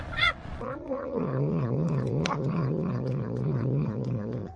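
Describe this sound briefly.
A cat giving several short yowling meows.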